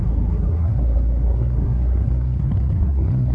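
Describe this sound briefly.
Engine of a CF Moto side-by-side UTV running steadily as it drives along a trail.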